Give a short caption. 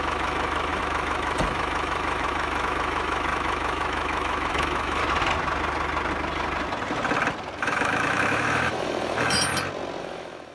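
A motor running steadily in three stretches.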